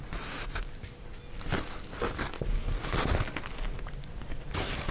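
Rustling and crinkling of a diamond painting canvas and its plastic cover film as it is handled and flexed, with a few light clicks.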